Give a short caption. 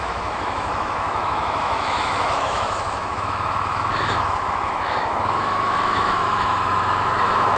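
Honda CB Twister 250 single-cylinder motorcycle under way, its engine running beneath steady wind and road rush on the rider's microphone.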